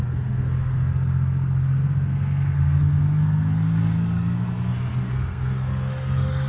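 Car engine and road noise heard from inside the cabin while driving slowly: a steady low hum that swells a little about two and a half seconds in.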